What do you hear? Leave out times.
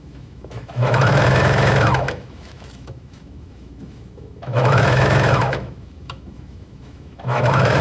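Juki MCS coverstitch machine sewing a two-needle cover hem on a folded t-shirt sleeve in three short runs. In each run the motor whirs up to speed, holds, and winds down again.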